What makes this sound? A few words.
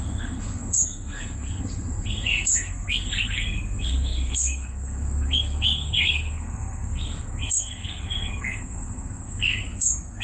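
bulbul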